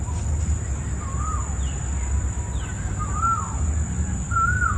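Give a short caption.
Evening outdoor ambience: a steady high-pitched drone of insects over a low rumble.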